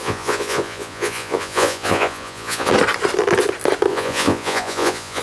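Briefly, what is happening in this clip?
A cardboard shipping box being opened by hand: tape and flaps pulled and worked, giving irregular crinkling and scraping with a few sharper snaps.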